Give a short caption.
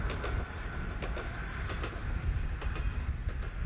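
Shimabara Railway diesel railcar running past, with a continuous low rumble and its wheels clicking over rail joints in an irregular run of sharp clacks.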